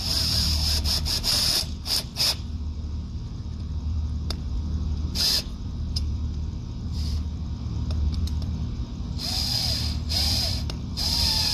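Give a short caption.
Ridgid cordless drill run in repeated trigger bursts with an auger bit in its keyless chuck, the hand gripping the chuck so that it ratchets tight on the bit.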